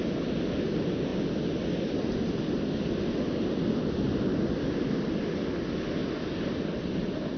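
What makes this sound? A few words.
wind and surf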